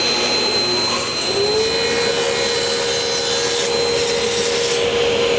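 Table saw running at full speed with a steady whine while its tilted blade cuts through a spline sled and the edge of a hardwood spline blank pushed across it.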